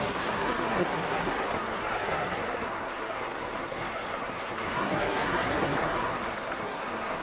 binz: strand - the city, the country & me: beach
waves
the city, the country & me: march 4, 2013